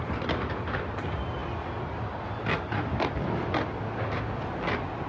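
Large fireworks display going off in rapid succession: a continuous low rumble of bursts and crackle, with several sharper bangs standing out from about halfway through.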